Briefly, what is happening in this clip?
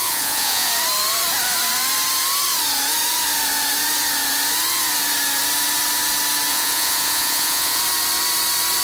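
Electric motors and propellers of an FPV quadcopter heard from its onboard camera: a steady, loud whine over a rushing hiss.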